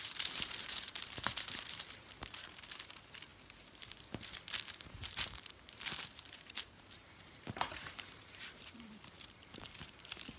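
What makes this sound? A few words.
kitten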